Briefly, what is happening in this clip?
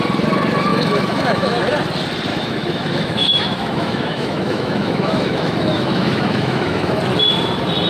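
Street noise: vehicle engines running steadily under indistinct voices.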